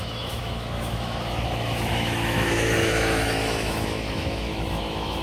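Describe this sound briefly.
A motor vehicle's engine passing close by.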